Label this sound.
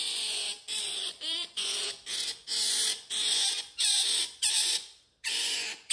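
otter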